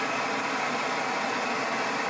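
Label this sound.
gas torch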